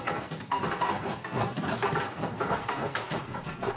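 Several wooden hand looms clacking and knocking irregularly as weavers beat and shift them, many overlapping strokes.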